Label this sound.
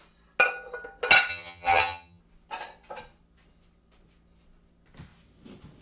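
pots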